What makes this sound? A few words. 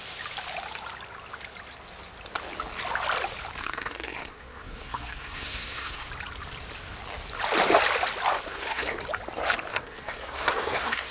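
water splashing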